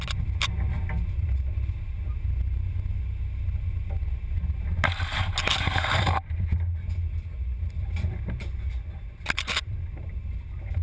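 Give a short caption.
Onboard sound of a radio-controlled crawler driving a rough forest trail.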